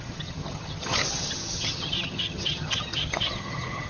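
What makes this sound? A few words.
insects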